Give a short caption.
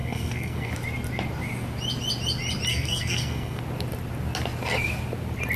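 Small songbirds singing.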